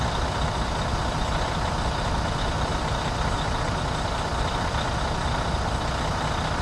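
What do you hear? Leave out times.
Freightliner Cascadia's diesel engine idling steadily, heard from underneath the truck, while it builds air pressure in the tanks to test a newly fitted pressure protection valve.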